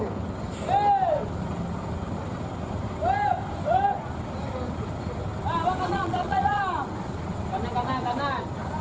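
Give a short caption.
Hino truck's diesel engine labouring on a steep, slippery uphill hairpin.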